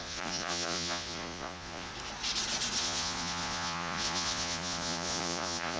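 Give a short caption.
Cloth rag rubbing across a cast iron bandsaw table in repeated back-and-forth strokes, wiping off sprayed-on rust remover and the rust it has loosened.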